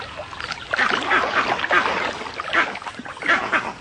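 Muddy water splashing and sloshing in irregular surges as crocodiles thrash in a shallow pool.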